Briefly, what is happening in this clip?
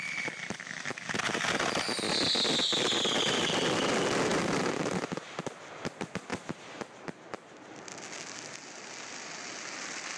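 Fireworks display.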